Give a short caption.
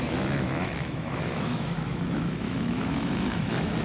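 Several motocross dirt bikes racing together through a corner, their engines running loudly and overlapping, rising and falling as riders throttle through the turn and pass.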